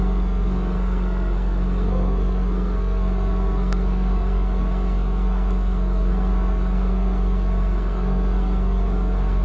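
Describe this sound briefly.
A machine running with a steady hum of several held tones.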